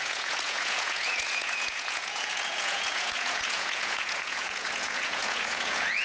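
Arena audience applauding, a dense patter of clapping, with a high rising whoop carrying over it twice, about a second in and again near the end.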